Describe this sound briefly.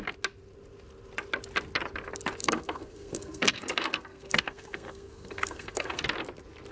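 Cast net full of small fish being handled on wooden deck planks: irregular rustles and sharp knocks and taps, with a steady low hum underneath.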